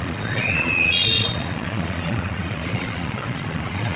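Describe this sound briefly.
Steady street-traffic rumble from passing vehicles.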